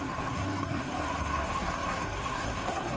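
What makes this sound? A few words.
garbage truck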